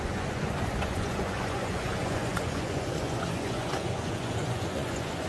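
Shallow mountain stream running over stones: a steady rush of water.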